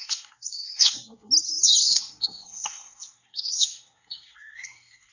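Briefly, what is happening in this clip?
Baby monkey crying in shrill, high-pitched screams and squeals, in irregular bursts.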